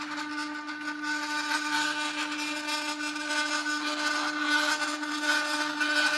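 Stepper motor turning a lead screw to drive the cup carriage of an Arduino-controlled robot bartender along its rail: a steady motor whine that starts suddenly and holds one pitch.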